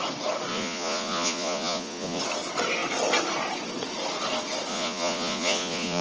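Wooden spatula stirring a thickening milk-and-flour cream sauce in a nonstick pan, a soft rubbing scrape against the pan bottom. A short rising hum comes near the end.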